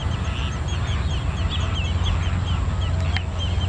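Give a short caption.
A large flock of wading birds calling without pause: many short, high calls overlapping, over a steady low hum.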